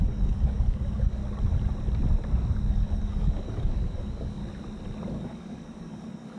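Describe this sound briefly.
A kayak under way on an electric trolling motor.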